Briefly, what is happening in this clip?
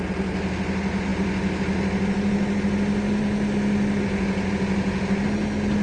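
Caterpillar 420D backhoe loader's four-cylinder diesel engine running steadily while the hydraulics work the backhoe arm, the engine note dipping and rising slightly under load.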